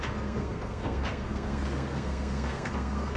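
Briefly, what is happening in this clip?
Doosan wheeled excavator's diesel engine running steadily under digging load as the bucket works into rocky soil, with about five sharp clinks and knocks of stones and rubble against the bucket.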